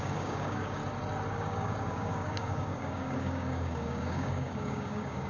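Volvo L180 wheel loader's diesel engine running steadily under load as the machine backs away with a full bucket of stone and raises the boom, with a fainter tone that drifts in pitch over the engine note.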